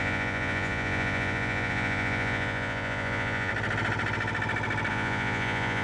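A sailboat's engine running steadily under way, with a fast, even throb, heard from inside the cabin.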